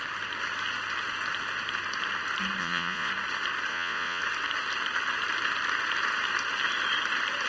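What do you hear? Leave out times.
Large audience applauding, a dense steady clapping that starts softly and gradually builds louder.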